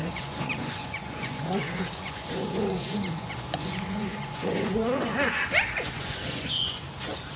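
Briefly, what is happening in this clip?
Low animal calls wavering up and down in pitch, with small birds chirping in short high runs several times in the background.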